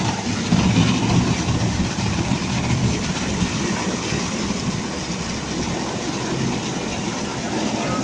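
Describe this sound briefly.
Risense tunnel car wash machine at work: rotating brushes scrubbing a car as the conveyor carries it through, with water spraying over it and a steady low machine hum.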